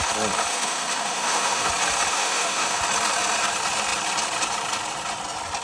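Razor E300 electric scooter's 24-volt hub-less chain-drive motor switched straight on through a relay, running at full speed with a rattle as it spins the rear wheel freely, then starting to die away near the end. The motor is turning backwards because its leads are connected the wrong way round.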